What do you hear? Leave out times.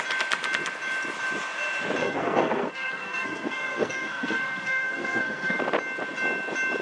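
Railroad grade-crossing warning bell ringing steadily while the crossing gate arm lowers, the signal that a train is approaching.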